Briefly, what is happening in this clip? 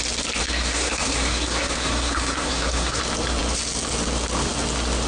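Beaten egg sizzling in hot melted margarine in a nonstick egg-roll pan, a steady frying hiss.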